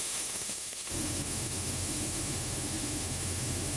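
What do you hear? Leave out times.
A few clinks and knocks from a stainless steel pot and utensils.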